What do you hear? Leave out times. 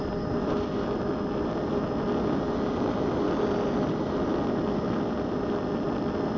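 Twin electric motors and propellers of a scratch-built Twinsurfer RC plane running at steady throttle in flight, heard from the onboard camera as a steady whine over rushing air noise.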